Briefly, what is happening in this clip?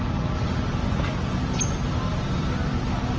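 Steady low rumble of gym background noise with a constant hum and a few faint clicks.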